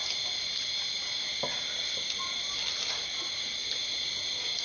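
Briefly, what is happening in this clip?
A steady, high chorus of night insects, like crickets, several pitches held together. Over it come scattered small clicks and smacks of people eating with their hands and chewing.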